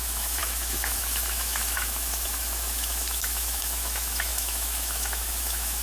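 Battered cauliflower chunks deep-frying in a small pan of hot vegetable oil: a steady bubbling sizzle with many small scattered pops and crackles.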